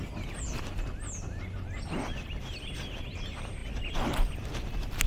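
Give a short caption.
Small birds chirping.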